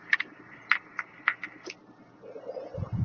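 A person taking a draw on a vape dripper: a faint hiss with several small clicks, then a short breathy exhale of vapor near the end.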